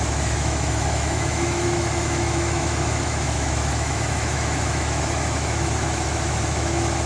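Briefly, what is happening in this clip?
Diesel engines of a Komatsu hydraulic excavator and a six-wheel dump truck running steadily while dirt is loaded.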